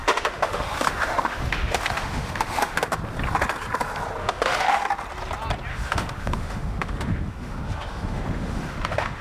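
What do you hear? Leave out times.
Skateboard wheels rolling on a concrete skatepark bowl, with many sharp clacks from the board and trucks.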